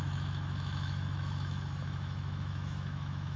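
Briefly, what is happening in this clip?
1950 Farmall M's four-cylinder engine running at a steady throttle as the tractor is driven across a field, a constant low drone that fades slightly over time.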